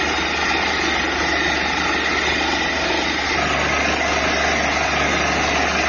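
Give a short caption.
Truck-mounted borewell drilling rig working: its engine and air compressor running loudly and steadily while it drills, flushing muddy water out of the bore.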